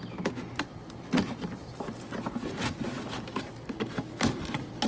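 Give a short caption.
Utility knife blade cutting through a white plastic jug: irregular scraping strokes with sharp clicks and crackles of the plastic, some much louder than others.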